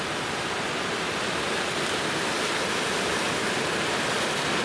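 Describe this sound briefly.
Sea waves washing against the shore.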